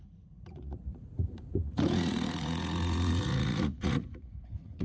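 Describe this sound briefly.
DeWalt 20V MAX impact driver driving deck screws into a wooden deck board in two bursts.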